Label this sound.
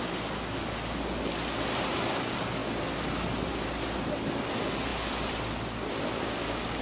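boat wind noise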